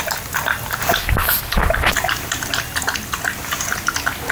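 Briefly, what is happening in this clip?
Dog eating from a steel bowl, chewing and crunching pieces of boiled chicken feet.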